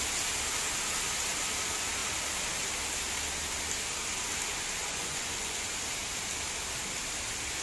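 Heavy monsoon rain pouring steadily onto trees, grass and standing water: a dense, even hiss with a low rumble underneath.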